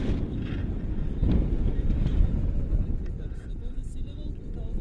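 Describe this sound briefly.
Wind buffeting the microphone of a pole-mounted action camera during a tandem paraglider flight: a loud, uneven rumble.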